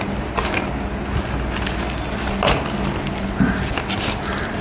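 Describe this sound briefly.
Light handling of a smartphone box's paper leaflets and cardboard insert: faint rustles and small clicks.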